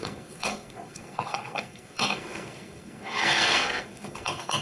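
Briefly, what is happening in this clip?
Metal knife and fork clinking and tapping on a ceramic bowl as baked lasagna is cut.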